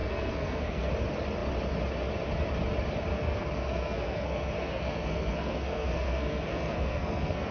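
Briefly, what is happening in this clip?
Articulated city bus's diesel engine idling with a steady low rumble, over street traffic.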